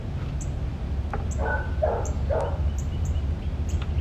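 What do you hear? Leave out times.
Steady low hum throughout.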